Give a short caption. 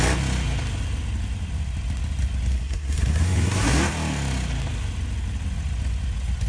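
2013 Harley-Davidson Iron 883's air-cooled V-twin with a D&D aftermarket exhaust, idling steadily in neutral.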